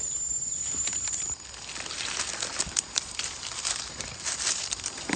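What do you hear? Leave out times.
Rustling and crackling of forest-floor leaf litter, with scattered sharp clicks, as someone moves through it while foraging for termite mushrooms.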